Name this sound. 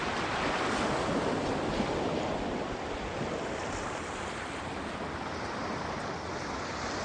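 ocean waves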